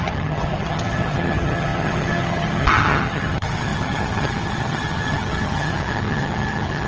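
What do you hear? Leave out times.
2018 Mustang GT's 5.0 V8 idling steadily through a freshly fitted straight-pipe exhaust with an X-pipe and no mufflers.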